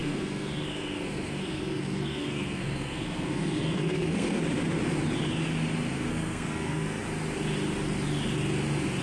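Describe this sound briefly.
Cars and a motorcycle driving through an underground car park.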